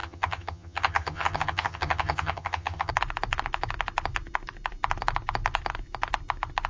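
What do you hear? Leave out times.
Continuous fast typing on a Velocifire Sun68 mechanical keyboard with JWick semi-silent linear switches, Cerakeys ceramic keycaps, a polycarbonate plate and full foam dampening: a dense stream of keystrokes, broken by a few brief pauses.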